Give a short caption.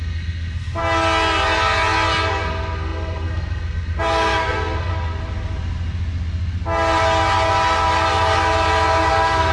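Diesel-hauled freight train approaching and passing close by. Its locomotive air horn sounds three blasts.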